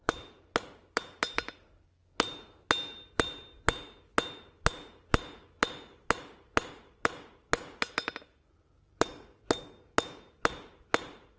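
Hand hammer striking a red-hot steel tong blank on an anvil, about two blows a second, knocking the corners off the bar; many blows carry a bright anvil ring. The blows pause briefly twice, with a quick run of light taps just before the second pause.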